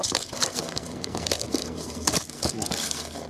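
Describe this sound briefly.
Cellophane shrink wrap crinkling and tearing as sealed trading-card boxes are unwrapped, with the cardboard boxes and packs being handled. There are many small clicks and rustles, irregular and continuous.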